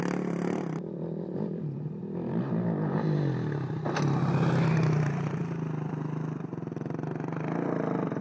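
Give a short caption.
Sport ATV engine revving up and easing off again and again, with a few sharp knocks along the way.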